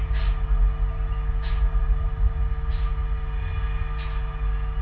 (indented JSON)
{
  "title": "Kareela, NSW, Australia - Black gate at the edge of Kareela oval, near my house",
  "date": "2014-09-06 11:00:00",
  "description": "After waiting for months for my contact microphone to arrive (which i sent off the be fixed and got a replacement instead) due to postage difficulties, I was keen to get out and get some recordings!\nI should mention the photo on Google Earth at the time of me posting this is out of date and is a few years old. There is a different gate now, as well as all the vegetation behind being removed.\nRecorded with two JRF contact microphones (c-series) into a Tascam DR-680.",
  "latitude": "-34.02",
  "longitude": "151.08",
  "altitude": "54",
  "timezone": "Australia/Sydney"
}